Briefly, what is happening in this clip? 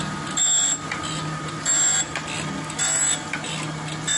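Jones & Shipman 1400 surface grinder taking a cut on an A36 steel block under flood coolant.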